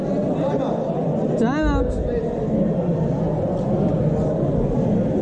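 Voices echoing in a large sports hall: steady overlapping chatter, with one loud call about one and a half seconds in.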